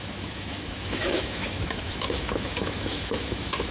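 A wooden spatula scraping and clacking against an aluminium pot while a ground spice paste is stirred in hot oil, with a scrape just after the first second and then sharp irregular knocks about twice a second.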